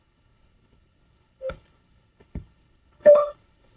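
Two short clicks from pressing and holding the Aukey Bluetooth receiver's control knob, then, near the end, a short beep: the prompt tone that opens a voice command.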